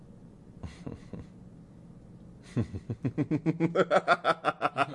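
A man laughing hard in a quick run of voiced "ha-ha" pulses, about five a second, starting about two and a half seconds in and carrying on to the end. Before that there is only quiet room tone.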